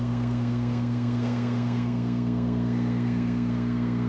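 Running noise inside a JR West 223 series 1000-subseries motor car fitted with a Hitachi VVVF inverter: a steady low hum with several fixed tones from the traction motors and inverter, together with wheels on rail. There are a few faint clacks near the end.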